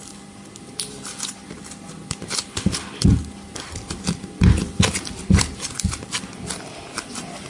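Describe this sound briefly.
Slime being squeezed and pressed by hand against a wooden table: irregular small clicks and pops.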